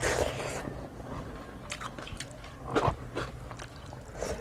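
People chewing and biting mouthfuls of food eaten by hand, with wet mouth sounds and scattered short clicks and smacks.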